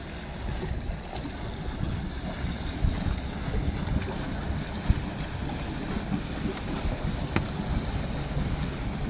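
Wind buffeting the microphone: a steady hiss with a low rumble. A few sharp clicks or knocks cut through, the loudest about three quarters of the way in.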